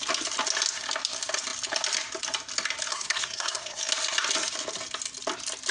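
Plastic toy packaging crinkling and clicking as it is handled and opened, with small plastic pieces knocking together: a dense, unbroken run of crackles and light clicks that thins out near the end.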